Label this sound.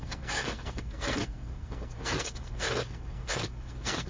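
cordless drill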